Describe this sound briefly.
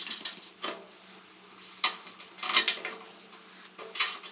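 Irregular small metallic clinks, clicks and scrapes of bolts, washers and a hand tool being worked at the centre joint of a plow blade while its centre rubber strip is fitted. A steady low hum runs underneath.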